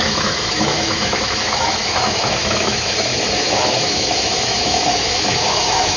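Kitchen tap running a steady stream of water into a capsule coffee machine's plastic water reservoir, filling the tank.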